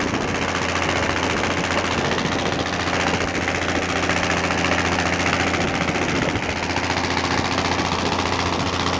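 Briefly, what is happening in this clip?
Small wooden motorboat's engine running steadily at cruising speed, a constant hum, under the hiss of water and wind rushing past the hull.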